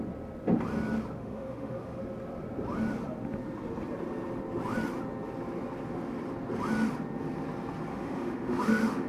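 Mimaki UJF-6042 UV flatbed printer printing: the print-head carriage sweeps back and forth, with a short rising whine and a hiss at each pass, about every two seconds, over a steady machine hum. A sharp click about half a second in.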